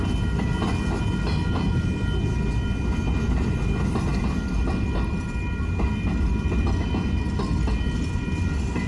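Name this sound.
freight train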